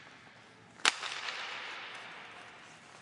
Sound effects > Other
Ice Hockey Sound Library Slapshot2
Taking a fully wound-up slapshot, recorded from defense's perspective.
Action, Ice-Hockey, Sports